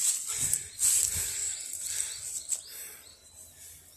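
Footsteps and rustling through dry grass and brush, irregular, growing quieter in the second half.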